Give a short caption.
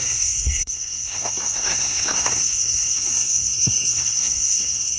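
A dense chorus of insects drones steadily at several high pitches. Faint rustles and a few soft clicks from hands working in dry leaf litter come through underneath.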